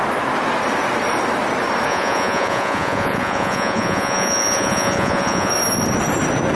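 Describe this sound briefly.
Steady city street traffic: a constant hum of passing vehicles.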